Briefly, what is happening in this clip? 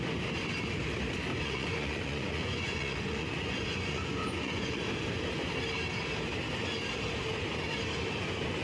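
A long freight train of covered hopper cars rolling steadily past, its steel wheels running on the rails.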